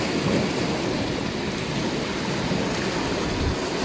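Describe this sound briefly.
Sea surf washing in over rocks and pebbles on a stony shore, a steady wash that swells and eases with each wave, with wind buffeting the microphone.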